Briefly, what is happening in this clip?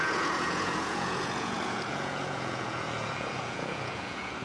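City buses driving in street traffic, heavy diesel engines running with road noise.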